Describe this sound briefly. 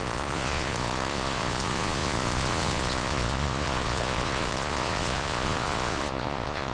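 Torrential rain pouring onto a wet, water-covered street: a steady, dense hiss full of fine drop patter.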